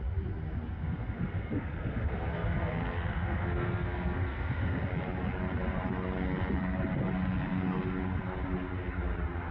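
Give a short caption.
Boeing 737-700's CFM56-7B turbofan engines during the landing rollout.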